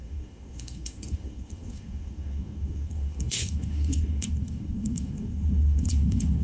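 Polished moss agate stone beads on a strand clicking lightly against each other as they are handled: a few faint scattered clicks, with one sharper click about three and a half seconds in.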